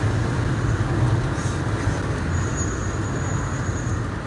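Car driving on an unpaved road, heard from inside the cabin: a steady low engine and tyre rumble with road noise. A thin high whistle comes in for a second or two in the middle.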